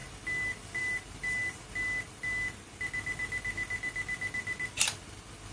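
Camera self-timer counting down: a high beep about twice a second, six times, then a fast run of beeps for about two seconds, ending in the shutter click about four and a half seconds in as a 3-second long exposure begins.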